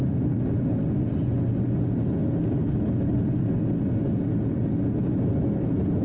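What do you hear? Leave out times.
Jet airliner cabin noise during the climb after takeoff: a loud, steady roar of the engines and rushing air, heard from inside the cabin, with a faint hum held at one pitch.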